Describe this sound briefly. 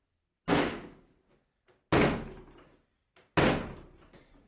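A ball of wheat-rye yeast dough slapped down hard onto a wooden table and folded over by hand, slap-and-fold kneading that develops the gluten.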